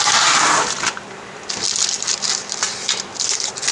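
Clear plastic bags crinkling as they are lifted and handled: a loud rustle in the first second, then scattered softer crinkles and light clicks.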